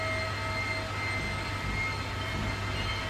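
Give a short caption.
Trenitalia regional passenger coaches rolling past on the rails, their wheels squealing with several steady high tones.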